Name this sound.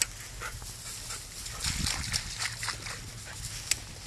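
dog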